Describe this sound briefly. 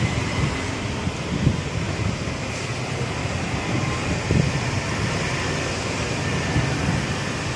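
Steady city background noise, the hum of distant road traffic, with a few brief low thumps.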